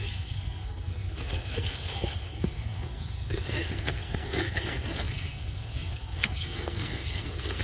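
Forest ambience: a steady high-pitched insect drone over a low rumble, with scattered short rustles and clicks.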